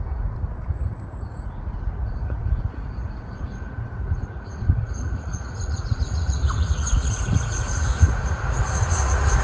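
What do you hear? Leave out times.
Class 66 diesel freight locomotive approaching from a distance.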